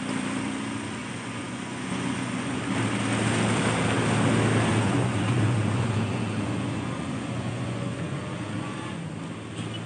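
A motor engine running with a steady low hum. It grows louder a few seconds in and then eases off toward the end.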